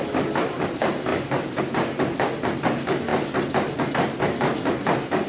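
Horse's hooves striking a treadmill belt at a trot: a steady, rapid run of even knocks, several a second, that cuts off abruptly at the end.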